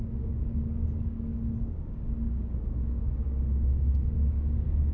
Glover St SE, Marietta, GA, USA - Perry Parham Park - Rottenwood Creek
Recording along a section of Rottenwood Creek that runs through Perry Parham Park. Nobody else was present in the park, probably because of the time of week. The creek is so low and calm that you can barely hear it, with only a couple of tiny trickles being audible over the sounds of the surrounding area. Lots of dry leaves are heard blowing in the wind, as well as some birds. This area is defined by a constant hum of traffic.
[Tascam Dr-100mkiii & Primo EM272 omni mics)
Georgia, United States, 17 February 2021